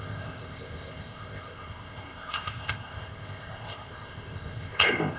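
Gas stove burner running with a quiet, steady low rumble under a pot of simmering noodles, with a few faint ticks. Near the end, a plastic ladle clatters against the ceramic pot as stirring begins.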